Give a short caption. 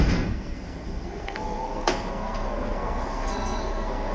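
Kintetsu train doors sliding shut at a station platform.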